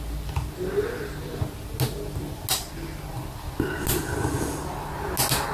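Sharp, sparse metallic clicks of a hook pick working the pins of a lock cylinder under a tension wrench: single clicks about one and a half, two and a half and three and a half seconds in, then a quick pair near the end.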